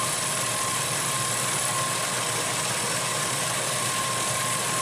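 Milling machine running steadily while a very small end mill takes light cuts across a brass screw head, milling the slot. An even running noise carries a steady high whine.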